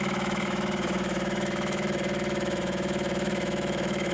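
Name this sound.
milling machine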